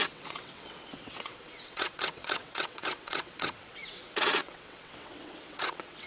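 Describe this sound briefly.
DSLR camera shutters firing in rapid bursts, on and off.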